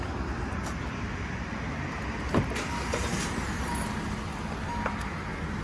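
A car, heard from inside the cabin: a steady low rumble, a sharp click about two and a half seconds in, then a faint warning chime that beeps about once a second.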